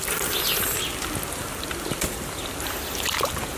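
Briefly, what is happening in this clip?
Bare hands digging in wet mud: soft, scattered squelches and short wet clicks.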